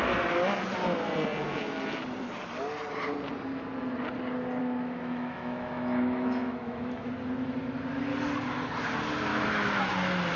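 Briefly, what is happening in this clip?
Porsche 911 997 GT3 Cup race car's flat-six boxer engine at high revs on track. The pitch climbs through the gears and falls on downshifts, several times over, with the sound swelling and fading as the car passes and brakes into corners.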